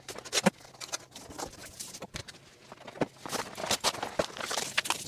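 Sheets of stiff 3M welding and spark deflection paper being handled and pressed against the inside of a windshield: irregular crinkling and rustling with scattered light taps and clicks.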